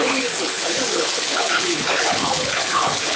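Beef intestines and thin-sliced brisket sizzling on a hot pan as tongs toss them, a steady frying hiss with voices talking over it.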